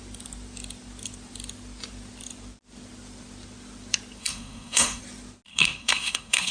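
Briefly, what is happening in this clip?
Small metallic clicks and taps of a wristwatch being reassembled.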